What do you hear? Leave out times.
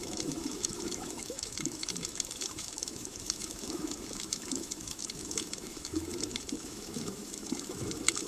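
Underwater sound over a coral reef: a dense, steady fine crackling over a low, irregular burbling of water.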